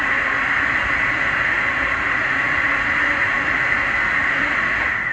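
Countertop blender motor running steadily with a whine as it blends a purple liquid, then switched off, cutting out suddenly near the end.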